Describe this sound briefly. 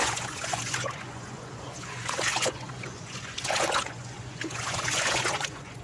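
Wet sand and cement crumbling through hands and falling into a tub of muddy water, with repeated splashing and trickling.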